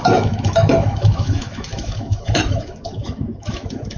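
Metal spoon clinking and scraping against a cast-iron skillet while rice and chicken are stirred, with several ringing clinks in the first second and lighter scrapes and taps after.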